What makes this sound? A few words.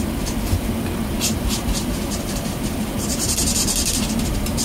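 marker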